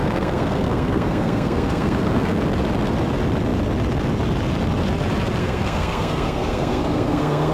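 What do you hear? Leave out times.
In-cockpit sound of an open-wheel formula race car running at race pace, with a heavy rush of wind noise on the microphone.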